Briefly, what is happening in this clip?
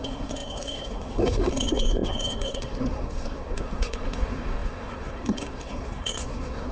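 Loose rounded stones on a cobble shore clacking and clinking against each other in scattered bursts.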